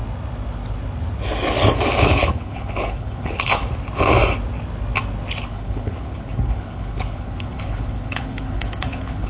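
A person slurping hot instant cup noodles: one long slurp about a second in and two short ones a couple of seconds later, with quiet chewing and faint clicks of the fork in the cup afterwards.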